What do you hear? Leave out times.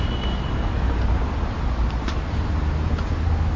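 Tennis warm-up rally on a clay court.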